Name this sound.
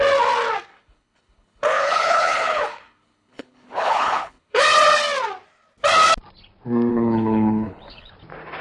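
lion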